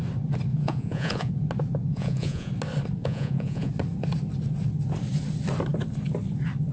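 Plastic clicks, knocks and scraping as a brush roll is worked into the base of a Bissell PowerForce Compact vacuum. The roll is not yet seating properly and binds with too much friction. A steady low hum runs underneath.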